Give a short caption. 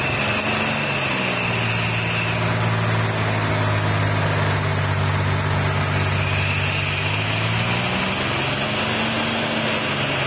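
Old Ingersoll-Rand screw air compressor's two-stroke drive engine running steadily.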